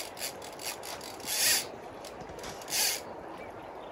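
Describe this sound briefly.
Fly reel's drag ratcheting as a hooked salmon pulls line off.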